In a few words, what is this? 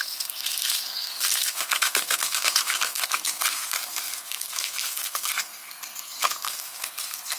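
pouring water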